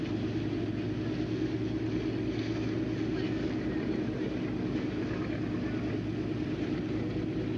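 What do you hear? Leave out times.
Motorboat engine running steadily, a low even drone that does not change.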